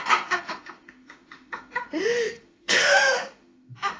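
A person coughing: rapid breathy pulses that trail off, then two short loud coughs about a second apart, the second louder. A faint steady hum runs underneath.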